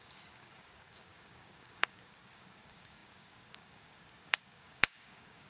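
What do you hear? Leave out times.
Wood campfire crackling.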